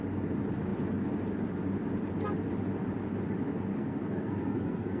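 Steady road noise inside a moving car's cabin at highway speed: a continuous low tyre-and-engine rumble with a steady hum, and a brief high blip about two and a half seconds in.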